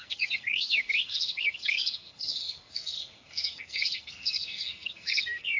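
Songbirds chirping: a rapid, continuous string of quick rising and falling notes that thins out briefly a little past the middle.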